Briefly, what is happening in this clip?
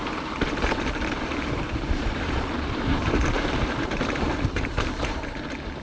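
Mountain bike rolling along a dirt trail at speed: a steady rush of wind and tyre noise, with frequent rattles and knocks from the bike over bumps.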